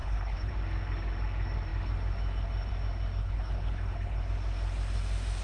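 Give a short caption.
EMD 16-710 two-stroke V16 diesel engine of a WDP4D locomotive running under load as it pulls a train away, a steady low rumble with an even pulse.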